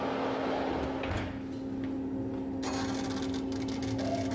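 Oven door shut with a single sharp knock about a second in, over the steady hum of the fan oven running on convection. From about three seconds in, rapid fine clicking as the oven's mechanical timer knob is turned.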